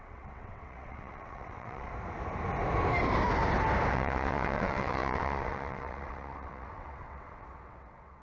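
Stadler FLIRT electric multiple unit passing at speed. Wheel rumble and hiss build as it approaches and are loudest for about two seconds from around two and a half seconds in, with a whine falling in pitch as it goes by. The sound then fades away near the end.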